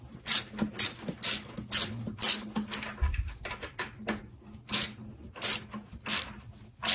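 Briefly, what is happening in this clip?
Socket ratchet clicking as a bolt on the motorcycle engine is turned.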